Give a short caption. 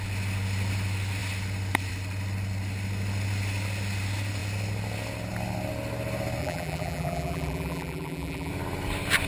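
Jeep engine running at low, steady revs, its note rising and falling a little as it crawls along a muddy, rutted track on mud-terrain tyres.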